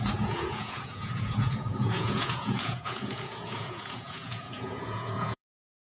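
Dry coconut coir fibre and newspaper rustling and crackling as hands wrap and press the husk fibre, with a few sharp clicks over a low hum; the sound cuts off to dead silence near the end.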